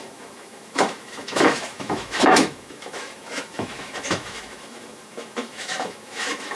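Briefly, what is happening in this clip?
Cordless drill driving screws into wooden wall boards in two short runs.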